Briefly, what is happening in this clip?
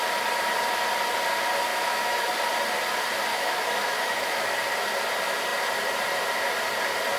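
Metal lathe running at a steady speed with a constant whine while a small brass part is machined.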